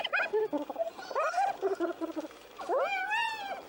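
Spotted hyenas giggling: a quick run of short, rising, high notes, more in the middle, then one longer call that rises and falls near the end. The laughing is a sign of stress, aggression and competition over the food.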